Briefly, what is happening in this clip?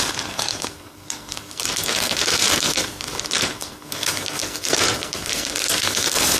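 Plastic shop bag crinkling and rustling in irregular bursts as it is handled and the tablet box is pulled out of it.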